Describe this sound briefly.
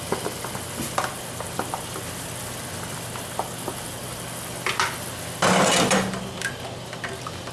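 Red wine reduction and demi-glace simmering and sizzling in a hot sauté pan, with light taps and scrapes of a rubber spatula as the demi-glace is scraped in from its tub.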